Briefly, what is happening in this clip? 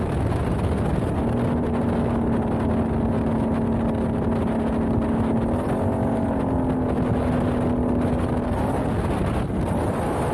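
Can-Am XMR ATV's engine running hard under steady throttle while the quad slides and spins on loose gravel, over a constant hiss of tyres throwing gravel and dust.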